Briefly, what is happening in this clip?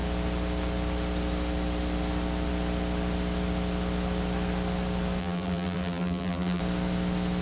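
Steady electrical mains hum over a constant hiss, the noise floor of an old home-video recording; no sound of the game itself stands out.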